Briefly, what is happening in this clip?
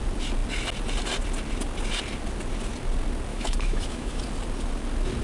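Kinetic sand crumbling and crackling as plastic sand molds are worked in and pried out by hand. The sound comes as irregular short, crisp crackles and taps.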